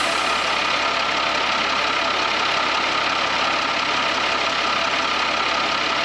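Ex-army Unimog truck's diesel engine running steadily, a constant drone without changes in pitch.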